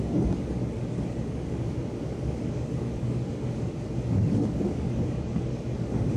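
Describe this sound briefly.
Steady low rumble and hum inside a parked car's cabin, with a few dull thumps.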